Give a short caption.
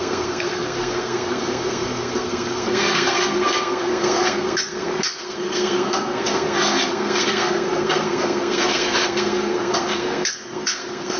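A spatula stirring and scraping in a steel kadhai of frying onions, with frequent metallic clinks and knocks against the pan, over a steady hum.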